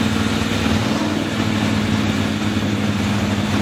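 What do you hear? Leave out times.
Drag-racing vehicle engine revving.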